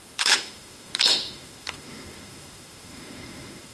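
Canon EOS 700D DSLR body, no lens fitted, firing its mirror and shutter: two sharp mechanical clacks about a second apart, the second louder, then a faint click.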